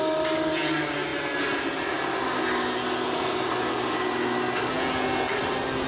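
Steady workshop machinery noise: electric motors humming at a few shifting pitches, with several sharp knocks.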